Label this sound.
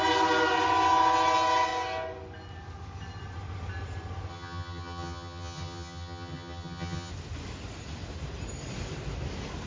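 freight train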